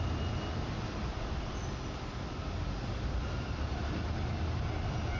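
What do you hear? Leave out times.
Steady running noise inside a Kominato Railway diesel railcar.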